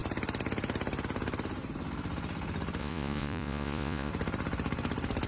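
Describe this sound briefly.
Yanmar TF150 horizontal single-cylinder diesel on a two-wheel walking tractor, running steadily under load as it pulls a trailer, its fast even exhaust beat loud throughout.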